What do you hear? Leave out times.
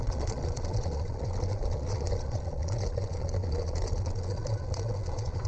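Steady wind rumble on the action camera's microphone, with mountain bike tyres rolling over a gravel forest track at speed.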